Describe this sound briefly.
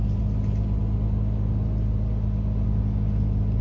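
MAZ-203 city bus engine and drivetrain heard from inside the passenger cabin.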